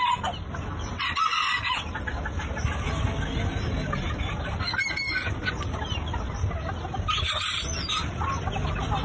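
Chickens clucking, with a rooster crowing in short calls at the start, about one and a half seconds in and near the end, over a steady low rumble.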